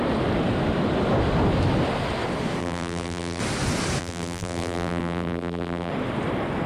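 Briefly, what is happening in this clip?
Loud, steady rush of whitewater rapids heard from a kayak running them, the churning current close around the bow.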